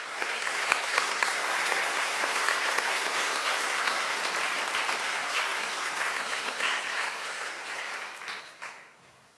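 Audience applauding: dense clapping that tapers off and stops about nine seconds in.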